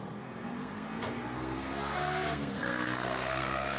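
A motor vehicle's engine accelerating, its pitch rising and getting louder, dipping sharply about three seconds in, then holding steady.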